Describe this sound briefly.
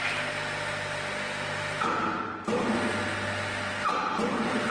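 A machine's electric motor switching on and off repeatedly, running with a steady whine.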